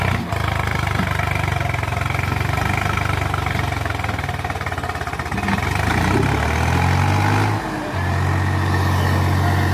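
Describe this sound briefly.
Swaraj tractor's diesel engine running hard while hauling a heavily overloaded sugarcane trolley.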